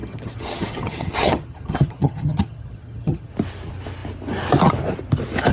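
Cardboard packaging being handled: a card sleeve slid off a cardboard box with a rubbing scrape, then rustling and light knocks as the box is set down and its flap is handled near the end.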